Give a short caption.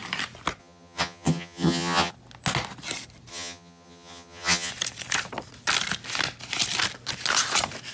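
Plastic DVD cases being handled, opened and closed: scattered sharp clicks and knocks, with the rustle of paper inserts being leafed through.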